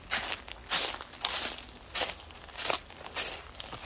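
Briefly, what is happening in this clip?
Footsteps crunching through dry leaf litter at a steady walking pace, with leaves rustling underfoot.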